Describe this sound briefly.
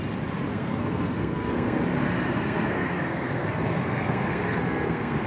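Steady roadside street noise: passing traffic with indistinct voices nearby.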